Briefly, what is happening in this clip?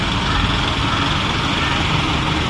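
Outdoor street ambience of motor traffic: a steady mix of vehicle engines.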